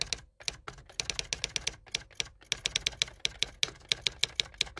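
Typing sound: rapid key clicks, about ten a second, in runs broken by a few brief pauses.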